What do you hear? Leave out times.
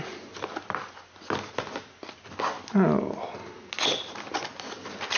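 Small brown cardboard box handled and opened by hand: a string of short scrapes, taps and rustles as the lid flap is worked open.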